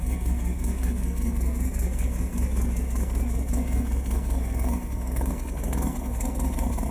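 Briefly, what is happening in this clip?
Engine of a 1936 Dodge K-61V fire truck running steadily.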